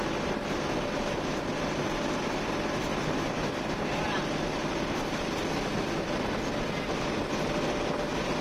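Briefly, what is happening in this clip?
Diesel coach engine and road noise heard from inside the front of the bus at highway speed, near 110 km/h: a steady, loud drone with a few unchanging engine tones under it.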